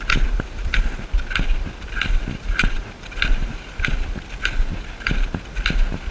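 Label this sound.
footsteps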